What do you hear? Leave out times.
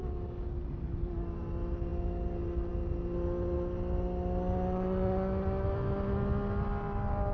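Sport motorcycle engine pulling hard under throttle.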